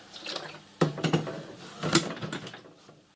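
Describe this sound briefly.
A few sharp clunks and knocks of handling: a soldered copper-pipe bracket is slotted into the riding car's metal uprights and a plastic water tank is set onto it.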